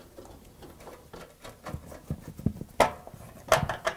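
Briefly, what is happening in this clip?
Hand-held Torx T20 screwdriver backing screws out of a washer's sheet-metal rear panel.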